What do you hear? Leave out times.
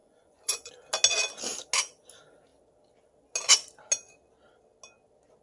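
A person eating ramen-tteokbokki: metal chopsticks clicking and scraping against a ceramic plate, with chewing and louder mouthfuls now and then, over a faint steady hum.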